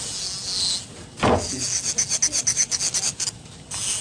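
Hand nail file rubbing across a dip-powder nail, first lightly, then in quick back-and-forth strokes, about seven a second. A single louder knock comes about one and a half seconds in.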